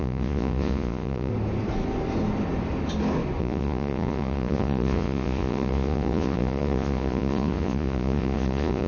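Tosaden streetcar running, heard from on board: a steady low rumble with a droning hum and a few faint clicks.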